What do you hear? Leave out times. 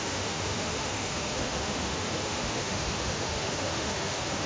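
Steady rush of a waterfall pouring over rocks.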